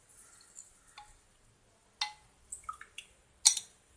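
A few sharp clicks and light clinks as a metal ladle knocks against a glass bowl while scooping the milk mixture, with faint liquid drips.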